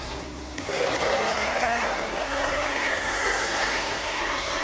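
Handheld hair dryer switched on about half a second in, its motor whining up in pitch over the next two seconds and then blowing steadily.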